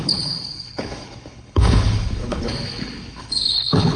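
A basketball bouncing on a hardwood gym floor: a few widely spaced bounces, each followed by a short echo, with brief high squeaks in between.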